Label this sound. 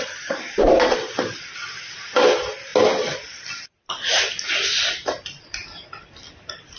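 dishes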